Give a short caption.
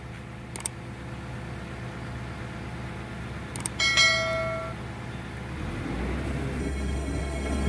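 Steel parts of a hydraulic breaker and its holder being handled over a steady low engine hum, with a few sharp metal knocks.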